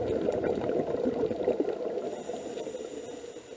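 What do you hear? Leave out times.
Scuba diver breathing through a regulator, heard underwater.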